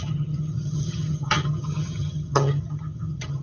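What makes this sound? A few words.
spatula stirring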